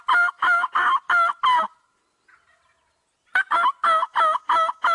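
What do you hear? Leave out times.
Hen turkey calling.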